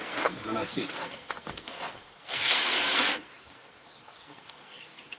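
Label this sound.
speech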